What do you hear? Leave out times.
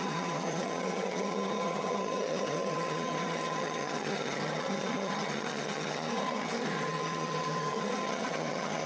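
Vintage upright vacuum cleaner running steadily over carpet, its motor giving a continuous rushing noise with a steady whine on top.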